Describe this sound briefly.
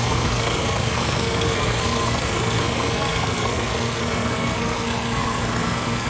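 VDL Futura FHD2 coach's diesel engine idling steadily, heard close up at the open rear engine bay, with a steady whine over the engine note.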